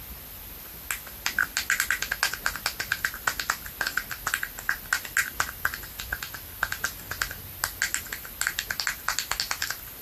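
Rapid, irregular small metallic clicks as a precision screwdriver bit works at a screw in a cheap plastic spinning reel's body during disassembly.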